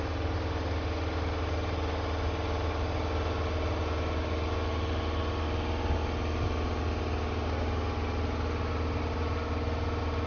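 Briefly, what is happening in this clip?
A standing Enshu Railway 2000-series electric train hums steadily from its onboard equipment while stopped at the platform.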